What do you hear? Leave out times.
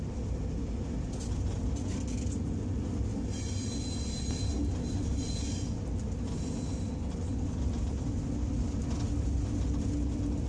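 Cab of a DR class 231 diesel locomotive rolling into a station: a steady low diesel rumble with rail running noise.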